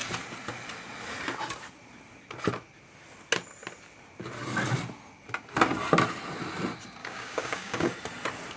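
Hands handling an opened amplifier chassis and its wiring: irregular clicks, taps and rustling, with several sharper knocks scattered through.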